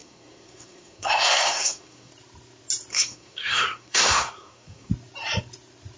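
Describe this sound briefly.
Short, scattered rustles and scrapes from a hand clearing curly resin shavings off a pen blank on a stopped lathe.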